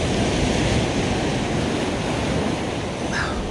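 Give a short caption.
Ocean surf breaking and washing around rocks at the foot of a sea cliff.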